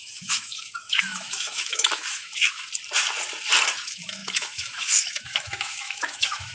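Juice trickling and dripping into a pot as boiled santol pulp in a cloth is wrung out by hand, squeezing out its sour liquid. It comes in uneven splashes that rise and fall with each squeeze.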